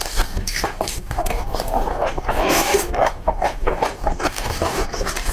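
Close-miked eating: dense, irregular mouth clicks and smacks as a spoonful of fruit dessert is chewed. A metal spoon scrapes and clinks against a glass bowl near the start and again near the end.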